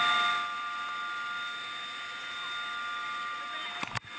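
Steady whine of a rescue helicopter heard from inside its cabin, several fixed tones held level. It cuts out briefly with a click about four seconds in.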